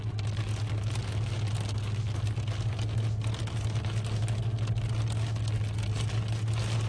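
Car cabin noise while driving: a steady low drone from the engine and tyres on the road, under a constant hiss.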